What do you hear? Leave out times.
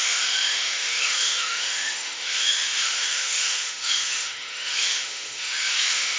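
Two Tamiya TT-01E radio-controlled touring cars driven hard, their brushed Axial 20-turn electric motors whining up and down in pitch with the throttle while the tyres scrub through drifts.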